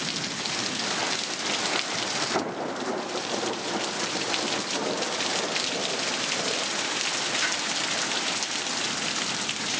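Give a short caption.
Heavy rain falling steadily during a thunderstorm: a dense, even hiss of downpour on the surfaces around.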